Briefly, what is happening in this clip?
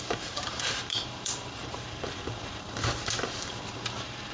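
Small sharp clicks and short scrapes of a hobby knife and fingernails working a strip of plastic SMD carrier tape, cutting it and peeling it open to free a tiny 0603 LED. The clicks come scattered.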